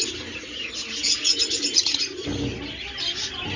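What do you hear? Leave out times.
A flock of peach-faced lovebirds in an aviary chattering continuously with shrill chirps and squeaks.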